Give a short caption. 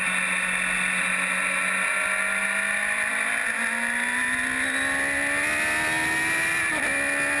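Radical SR3 race car's motorcycle-derived four-cylinder engine heard from the cockpit.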